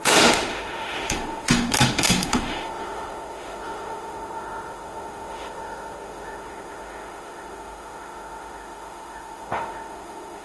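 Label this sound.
rifle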